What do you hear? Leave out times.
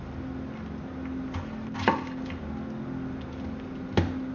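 A chef's knife cutting through peeled pineapple and knocking on a wooden cutting board.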